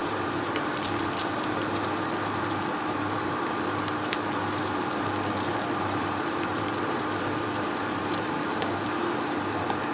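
Pasta with chicken and vegetables sizzling in a nonstick frying pan on an induction hob while a wooden spatula stirs and turns it, giving scattered light scrapes and clicks over a steady hiss and a faint steady hum.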